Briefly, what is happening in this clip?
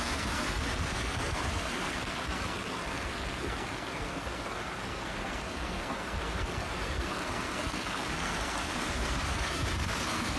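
Creek water pouring over and around the logs of a small dam's log spillway, a steady rushing and splashing flow.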